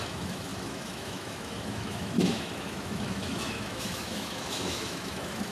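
Generator running steadily, with one sharp, loud knock about midway through from a stall tent being taken down.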